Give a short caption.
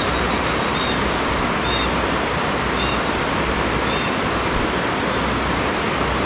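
A steady rushing noise, with faint bird chirps and short trills scattered over it.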